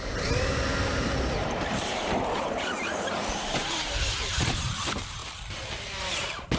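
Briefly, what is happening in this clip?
Brushless electric motor of a 1/7-scale Arrma Fireteam RC truck whining up and down in pitch with the throttle, over heavy tyre and wind noise from an onboard camera. The sound breaks off abruptly a few times between cut-together runs.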